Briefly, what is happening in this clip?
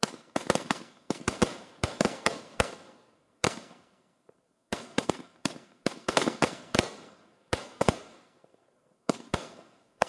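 Consumer aerial fireworks firing in quick succession: an uneven string of sharp bangs, often several in a rapid cluster, each trailing off in a short echo.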